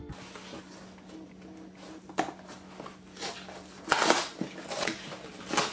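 Brown cardboard mailer being torn open along its tear strip by hand: ripping and rustling of heavy paper, loudest about four seconds in and again near the end.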